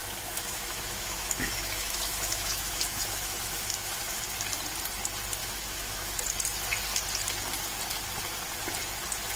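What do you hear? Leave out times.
Gram-flour-battered cod pieces deep-frying in hot oil: a steady high sizzle with scattered crackles and pops.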